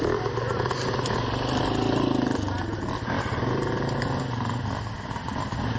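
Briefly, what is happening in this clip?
KTM 300 two-stroke dirt bike engine at low speed, blipped on and off the throttle so its pitch keeps rising and falling.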